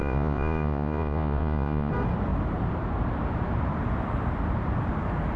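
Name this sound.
trolley bell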